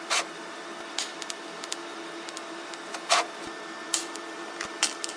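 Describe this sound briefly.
Angle grinder with a thin cutting disc cutting through sheet metal, loud and high-pitched.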